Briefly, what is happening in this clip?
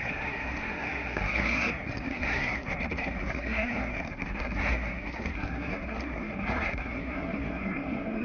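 Radio-controlled buggy heard from its onboard camera while driving hard on gravel. Its motor whine rises and falls with the throttle over a constant crunching rattle of tyres on loose stones.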